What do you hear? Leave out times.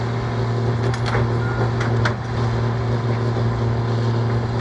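Engine of a rail-mounted tie removal machine running with a steady hum, with a few sharp knocks and clanks from the machine's tie-extraction gear as it works an old railroad tie out from under the rail.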